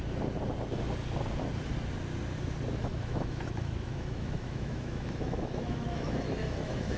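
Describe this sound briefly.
Steady low engine and road noise from a motorcycle riding slowly in city traffic, with cars close alongside and ahead.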